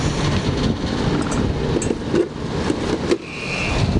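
Boat engine running, with wind noise on the microphone, and one sharp knock about three seconds in.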